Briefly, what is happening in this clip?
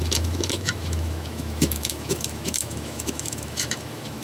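Small kitchen knife peeling and cutting into a ripe peach: scattered small clicks and scrapes of the blade.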